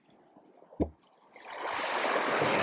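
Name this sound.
ocean wave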